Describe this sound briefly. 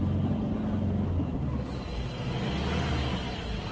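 Car engine running with a low steady hum, heard from inside the car's cabin.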